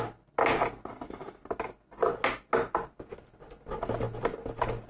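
Scattered light clicks and scrapes of a metal propeller shaft being slid and pushed through the shaft tube of a 3D-printed plastic RC boat hull.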